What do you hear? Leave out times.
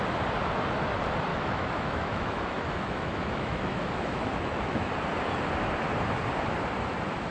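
Ocean surf breaking against rocks below a sea cliff, a steady wash of noise that swells and eases with each set of waves. Wind gusts across the microphone.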